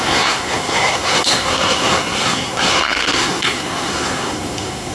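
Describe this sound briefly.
Biting and chewing corn on the cob: irregular crunches and sharp clicks of kernels being bitten off the cob.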